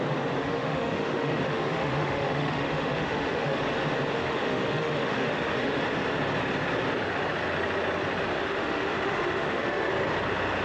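Compact cab tractor's diesel engine running steadily as the tractor drives in and pulls up close, with a deeper low rumble coming in past the middle.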